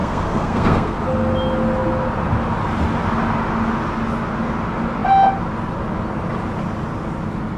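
Tram running steadily, with a light click about half a second in, a faint whine for about a second after it, and a short, loud toot about five seconds in.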